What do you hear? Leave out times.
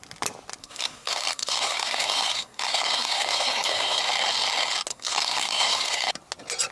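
Wooden hand-cranked coffee mill grinding coffee beans in several spells of dense grating.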